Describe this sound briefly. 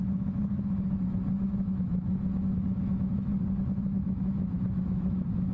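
Blade 350 QX quadcopter's brushless motors and propellers humming steadily in flight, heard loud and close from its onboard camera over a whirring hiss.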